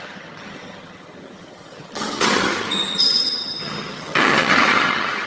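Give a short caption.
Squash rally.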